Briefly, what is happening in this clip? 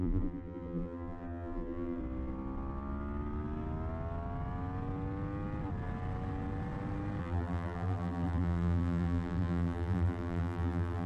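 Sport bike engine accelerating.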